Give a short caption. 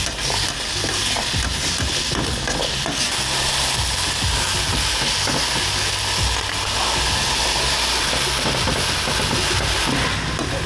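Pork neck frying in oil in a thin metal pot, sizzling steadily while it is stirred with tongs, with frequent clicks of the tongs against the pot.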